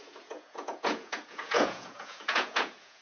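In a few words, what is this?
power plug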